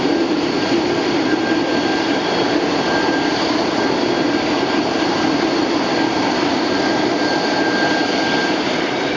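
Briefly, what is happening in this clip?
Boeing 737-200's Pratt & Whitney JT8D turbofan engines running at taxi power: a steady rush with a high, constant whine.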